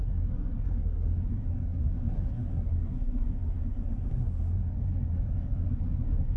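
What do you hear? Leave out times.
Diesel engine of a Bobcat E42 mini excavator running steadily under work, heard from inside the operator's cab as a loud, low, even rumble.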